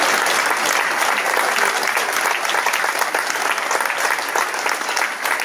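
Audience applauding, the clapping thinning out a little toward the end.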